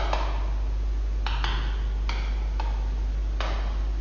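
Sharp clicks from selecting and opening items in whiteboard software: two quick double-clicks in the first half, then a few single clicks. A steady low electrical hum runs underneath.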